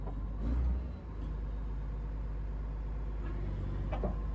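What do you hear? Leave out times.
Komatsu D65PX-15 bulldozer's diesel engine running.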